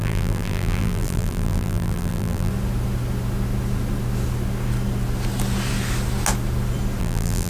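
Steady low room hum with a few faint rustles, and a single light click about two-thirds of the way through.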